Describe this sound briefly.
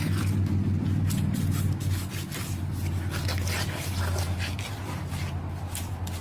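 Gloved hands squishing and swishing a piece of fabric through a tub of wet concrete slurry, with irregular wet squelches, drips and scrapes against the tub, over a steady low hum.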